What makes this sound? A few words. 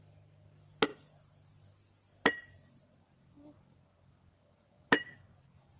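mallet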